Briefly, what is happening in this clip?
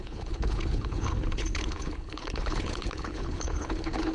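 Mountain bike ridden fast down a bumpy dirt trail: a constant irregular rattling and clattering of the bike over the ground, with a low rumble of wind and tyre noise on the camera's microphone.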